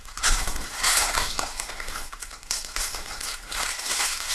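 Foil trading card pack being torn open and crinkled by hand, an irregular crackling rustle that is loudest about half a second in.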